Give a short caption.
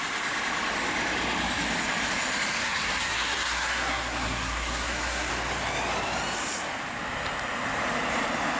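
UK emergency vehicle sirens on passing vehicles.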